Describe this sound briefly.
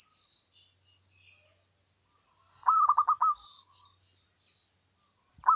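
Zebra dove cooing.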